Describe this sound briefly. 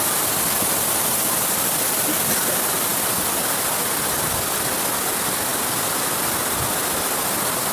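Rocky mountain stream rushing and splashing over boulders: a steady, even rush of water.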